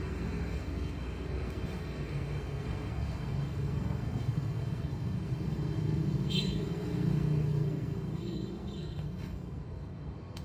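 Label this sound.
traffic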